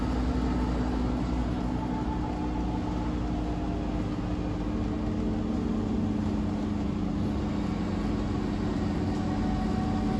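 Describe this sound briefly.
Scania N230UD OmniCity double-decker bus on the move, heard from inside the lower saloon. Its five-cylinder diesel engine drones with a strong low rumble, the engine note rising and falling as the bus speeds up and eases off.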